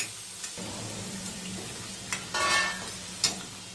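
Shankarpali pieces deep-frying in hot oil in a steel kadai, a steady sizzle, while a steel ladle clinks against the pan a few times and scrapes it once, midway.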